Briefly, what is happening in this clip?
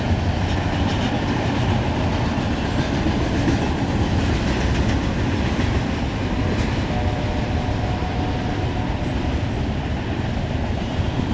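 Double-stack container train's well cars rolling past: a steady rumble of steel wheels on rail, with a few brief faint squeals.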